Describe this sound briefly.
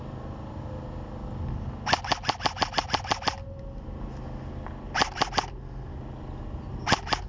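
Airsoft electric AR-15 replica rifle firing: a full-auto burst of about a dozen rapid snapping shots.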